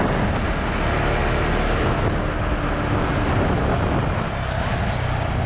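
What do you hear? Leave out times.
Wind noise on the rider's microphone with a KTM Duke 690's single-cylinder engine running underneath while the motorcycle is ridden.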